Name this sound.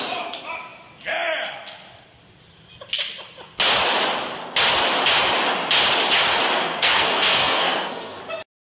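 pistol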